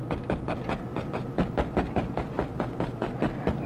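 Stiff bristle paintbrush tapping and dabbing oil paint onto a canvas, a quick, even run of soft taps several times a second.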